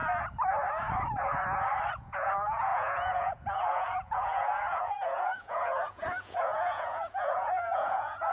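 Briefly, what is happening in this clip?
Several hounds baying together without pause, their voices overlapping in a steady chorus of howling cries.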